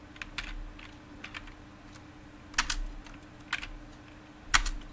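Computer keyboard being typed on: irregular keystrokes entering a password and then typing it again to confirm, with a couple of harder key strikes about three seconds in and near the end. A faint steady low hum runs underneath.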